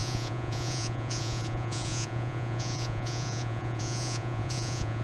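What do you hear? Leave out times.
Aerosol spray-paint can hissing in about a dozen short bursts as paint is sprayed onto a metal tool, over a steady low hum.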